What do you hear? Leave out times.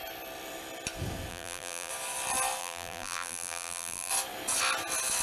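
Wood lathe running with a steady hum while a roughing gouge cuts a spinning pen blank turned between centers.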